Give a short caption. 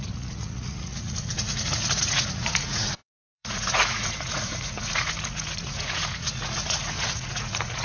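Dry leaf litter crackling and rustling under monkeys' footsteps as they move about, over a steady low hum.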